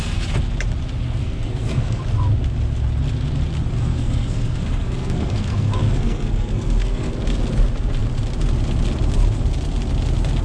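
Steady low rumble of a car's engine and tyres on wet pavement, heard inside the cabin while driving, with the windshield wipers sweeping intermittently.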